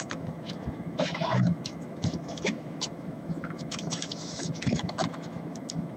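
Mostly quiet, with faint scattered clicks and a few short scraping rustles of trading cards and rigid plastic card holders being handled and set down on a table.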